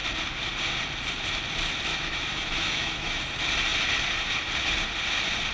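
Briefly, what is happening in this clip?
Motorcycle running along a road at speed.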